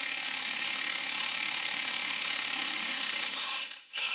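Milwaukee FUEL cordless impact wrench hammering steadily on a 32 mm front axle nut until the nut spins off. It stops near the end, then gives one short extra burst. The nut is a little rusted on and fights a bit before breaking loose.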